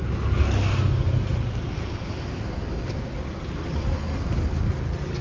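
City street traffic: engines rumbling and tyres on the road, with a vehicle passing close and louder about a second in.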